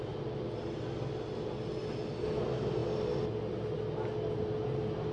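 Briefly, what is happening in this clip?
Parked electric locomotive running steadily at standstill.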